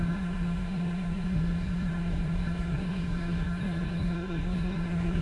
Borne Sulinowo, Polska - Sewage treatment plant @ Borne Sulinowo
sound recorded at the gate to sewage treatment plant @ borne Sulinowo. Binaural records